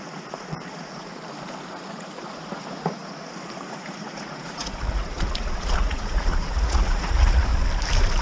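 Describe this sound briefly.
Wind buffeting the camera microphone while an e-mountain bike rolls over rough, stony ground, with clicks and rattles from the bike over the stones.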